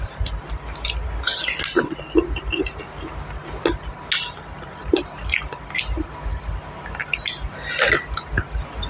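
A person chewing close to the microphone, eating boiled snail meat picked from the shell, with irregular wet smacks and sharp mouth clicks.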